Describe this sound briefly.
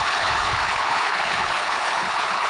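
A large audience applauding.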